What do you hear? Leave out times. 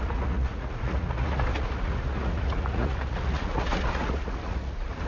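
A fat bike ridden fast over a snowy trail: wind rumbles steadily on the camera microphone, with scattered clicks and knocks from the bike.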